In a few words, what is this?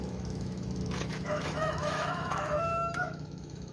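rooster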